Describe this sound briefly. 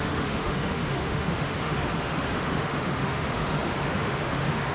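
Mountain stream water rushing over rocks in a small cascade: a steady, even rush of white water.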